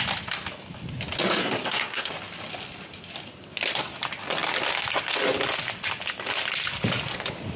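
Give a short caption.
Belgian Malinois puppies chewing and crushing empty plastic water bottles.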